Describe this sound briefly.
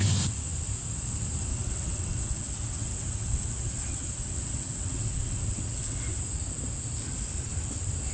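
Crickets chirring steadily at a high pitch.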